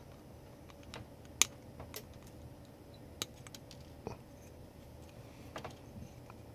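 Small flush cutters snipping the wire leads of soldered through-hole components on a circuit board: a handful of faint, sharp clicks, the loudest about one and a half seconds in.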